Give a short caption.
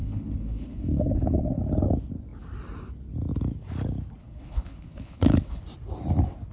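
English bulldog breathing noisily, a snorting 'fugo fugo' with each long breath, the breathing of a short-nosed breed.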